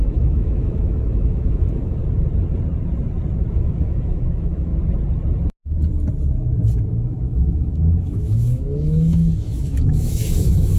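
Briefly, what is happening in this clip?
Steady low engine and road rumble inside the cab of a moving turbo-diesel Ram 2500 pickup.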